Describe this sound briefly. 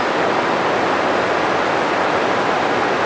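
Steady rush of river water flowing past rocks in the shallows, even and unchanging.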